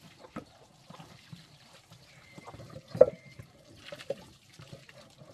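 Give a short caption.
Water splashing and sloshing in a plastic basin as things are washed by hand, with scattered knocks of pots and bowls.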